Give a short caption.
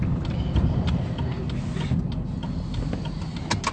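Low, steady rumble of a car heard from inside its cabin, with a few light clicks and knocks scattered through.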